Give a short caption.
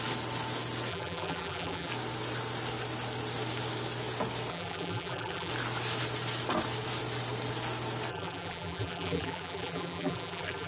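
Chicken and vegetable stir-fry sizzling steadily in a hot frying pan on high heat, with a spatula now and then knocking and scraping against the pan.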